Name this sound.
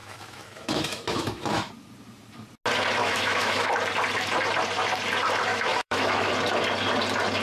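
deep fryer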